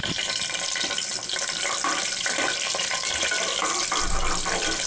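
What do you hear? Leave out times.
Whole spices (bay leaves, cinnamon, cardamom, cloves) sizzling in hot oil and ghee in a pressure cooker.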